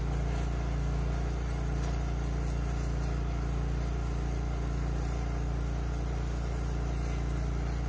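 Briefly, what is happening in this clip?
Airless arc gouging rod (Electra AAA, run on DCEN) arcing against the steel of an excavator bucket's cutting edge.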